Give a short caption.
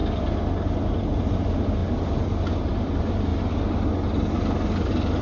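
Steady low drone of a Japan Coast Guard patrol ship's engines as the ship moves past under way.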